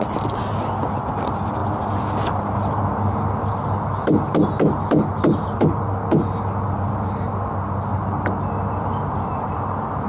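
Seven quick knocks on a timber frame, about three a second, a little past the middle, over a steady background hiss.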